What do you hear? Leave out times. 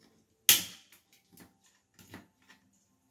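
Small screwdriver prying an LED circuit strip out of a plastic third-brake-light housing: irregular clicks, snaps and light scraping.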